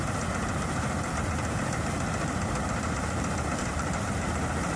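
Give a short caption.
Vintage Allis-Chalmers combine running while it harvests wheat: engine and threshing machinery make a steady, dense mechanical noise.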